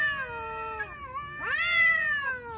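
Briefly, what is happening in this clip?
Two domestic cats caterwauling at each other in a territorial standoff before a fight: long, wavering yowls that rise and fall in pitch, one after another.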